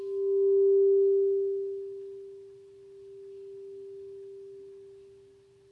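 Frosted quartz crystal singing bowl ringing out after a single strike: one clear, steady tone that slowly fades away, swelling and ebbing in loudness as it dies.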